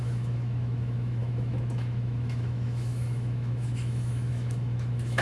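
A motor's steady low hum, with one sharp click near the end.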